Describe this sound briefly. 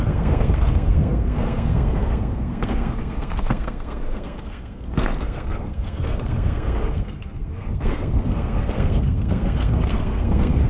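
Mountain bike ridden fast down a dirt trail: heavy wind rush on the camera microphone over tyre noise on dirt, with knocks and rattles of the bike over bumps. The noise dips briefly several times.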